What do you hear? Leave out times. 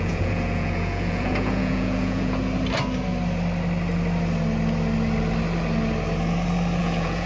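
JCB 3DX backhoe loader's diesel engine running steadily as it digs, its pitch stepping up and down a few times. A handful of short sharp knocks and clanks are scattered through.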